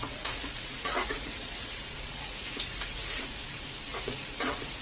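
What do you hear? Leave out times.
Spatula stirring and scraping boiled bitter gourd and onions around a steel kadai, with irregular clicks of the spatula against the pan over a steady low sizzle of frying.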